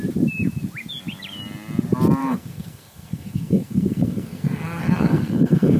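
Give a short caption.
Cattle mooing.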